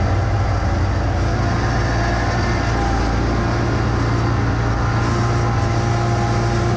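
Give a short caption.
John Deere X585 garden tractor's engine running at a steady speed under load as the tractor pushes snow with its front plow blade.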